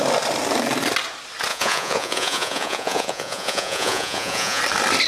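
Skateboard wheels rolling over concrete pavement, with two sharp clacks of the board about a second and a half and one and a half seconds in.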